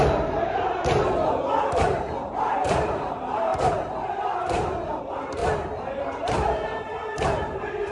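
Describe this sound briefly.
Matam.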